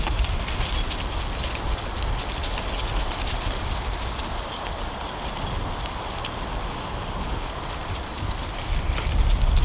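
Wind rumbling on the microphone while moving along a leaf-strewn dirt trail, with a steady scatter of crackles from dry leaves and grit underfoot or under the wheels.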